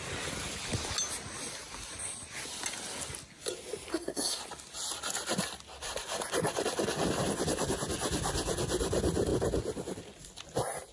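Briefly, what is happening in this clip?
A metal press plunger grating against the inside of a metal camp pot.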